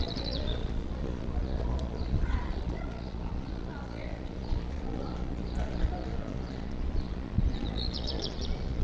Soundscapes > Nature
20250513 0938 walk and birds phone microphone
walk and birds